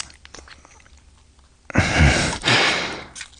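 Close-up wet mouth sounds of kissing and sucking on skin: soft lip smacks and clicks, then a long breathy exhale with a low voiced hum about one and a half seconds in.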